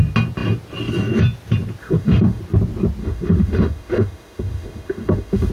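Irregular clunks and clatter of metal parts as the aluminium front output housing of a Land Rover Series 3 transfer box is handled and turned over on the bench while the front output shaft is fitted into it, with a brief metallic ring about half a second in.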